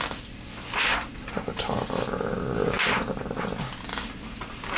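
Pages of a thick glossy catalog being turned by hand: three quick paper swishes, with rustling of the paper between them.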